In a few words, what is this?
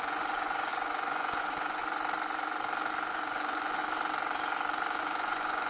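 film projector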